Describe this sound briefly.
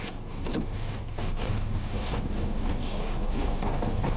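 Plastic collapsible grocery totes knocking and clattering as grocery bags are lifted out of them and loaded into a car's trunk.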